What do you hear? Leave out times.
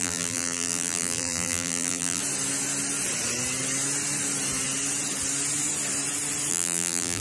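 Stihl brush cutter's two-stroke engine running at high speed with a loud hiss as it cuts grass and weeds.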